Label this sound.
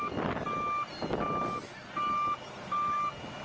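backup alarm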